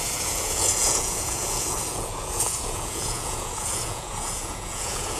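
Garden hose spray nozzle on its jet setting blasting water into a bucket of water and wheel-cleaner gel, a steady rushing hiss that comes on abruptly as it churns the mix into foam.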